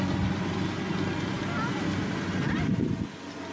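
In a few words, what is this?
engine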